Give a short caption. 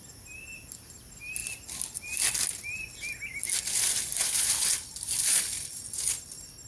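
Dry grass crackling and rustling as a lesser coucal shifts at its nest and leaves.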